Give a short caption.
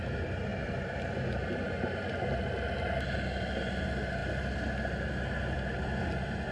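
Underwater ambience recorded through a diving camera: a steady, loud low rumble.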